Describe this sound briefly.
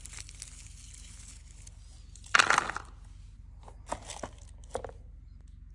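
Sweets being packed into a plastic compartment lunchbox: stretches of crinkling from plastic and foil candy wrappers, broken by several sharp clacks as sweets are set down in the box.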